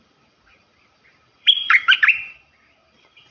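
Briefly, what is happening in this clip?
Bulbul (merbah lekir) calling from a decoy trap cage.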